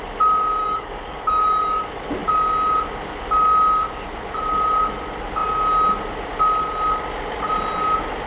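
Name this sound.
excavator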